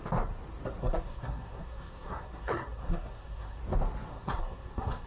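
Someone rummaging off to one side: a string of irregular knocks and clatters, about eight in five seconds, as things are moved about and a drawer or cupboard is opened.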